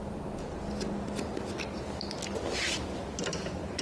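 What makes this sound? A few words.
hose fitting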